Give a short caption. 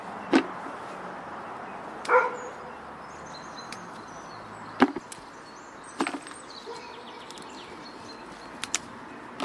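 Chili peppers being picked by hand into a plastic bucket.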